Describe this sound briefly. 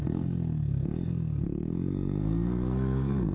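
Hero Honda motorcycle's single-cylinder four-stroke engine running through an aftermarket M4 exhaust with the dB killer removed, loud, revving up and down again and again as the bike is ridden.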